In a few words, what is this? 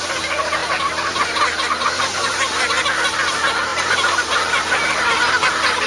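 chicken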